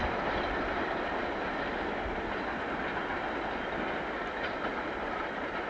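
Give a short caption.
Train hauled by a PKP class Ol49 steam locomotive rolling away along the track, a steady rumble that slowly fades.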